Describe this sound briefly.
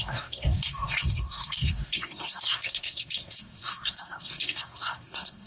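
Engine coolant draining out of the side of the D4BB engine block, trickling and splashing onto the wet floor with many small drips.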